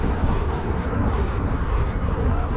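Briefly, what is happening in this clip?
Tokyo Monorail 10000 series car running, heard from inside the car: a steady low rumble with a faint motor tone.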